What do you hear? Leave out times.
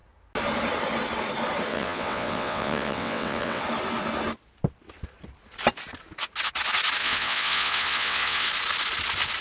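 Handheld gas blowtorch scorching a wooden strip for a burnt finish.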